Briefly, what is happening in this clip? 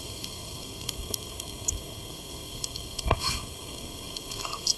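Underwater sound picked up through a dive camera's housing: faint scattered crackling and ticks.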